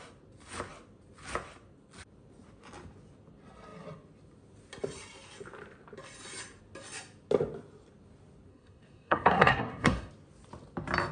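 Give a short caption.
Chef's knife slicing lettuce on a wooden cutting board: irregular strokes, each a crunch of leaves ending in a knock of the blade on the board.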